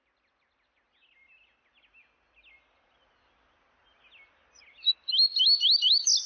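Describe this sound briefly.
Double-collared seedeater (coleiro) singing.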